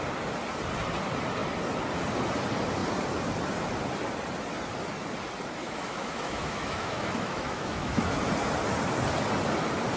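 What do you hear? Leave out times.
Steady wash of ocean waves and wind.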